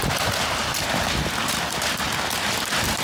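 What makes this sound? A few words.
wind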